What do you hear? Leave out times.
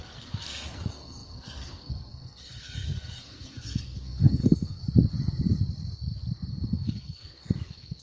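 Insects droning.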